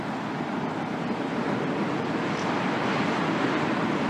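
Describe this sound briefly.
Ambient, noise-like soundscape accompanying a contemporary dance, a steady rushing wash with faint held tones.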